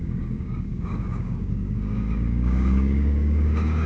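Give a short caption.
Suzuki B-King motorcycle's inline-four engine, heard from the rider's helmet with wind rushing over the microphone at speed.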